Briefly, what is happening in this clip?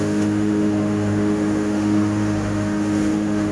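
Glass-bottom tour boat's engine running steadily at constant speed: an even drone with an unchanging pitch, over the wash of the water.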